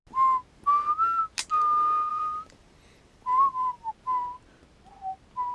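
A person whistling a slow, simple tune in clear single notes, mostly short with one held for about a second. A sharp click sounds about one and a half seconds in.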